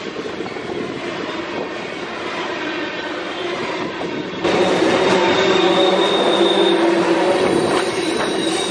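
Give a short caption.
Freight train of loaded ethanol tank cars rolling past, with steel wheels clicking over rail joints and squealing against the rails at times.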